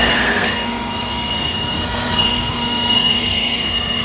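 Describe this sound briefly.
Milwaukee M18 cordless battery leaf blower starts up and runs steadily: a rush of air with a high, steady whine from the electric fan.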